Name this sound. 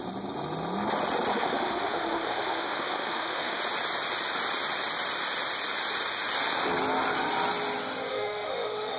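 race car engine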